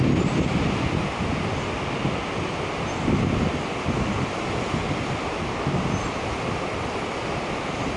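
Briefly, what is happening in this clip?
Wind gusting against the camera microphone over a steady outdoor rushing noise.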